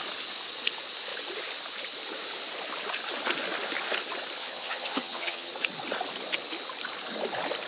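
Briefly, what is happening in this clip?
Steady high-pitched chorus of insects, with scattered small splashes and trickling of pond water as algae is pulled out by hand.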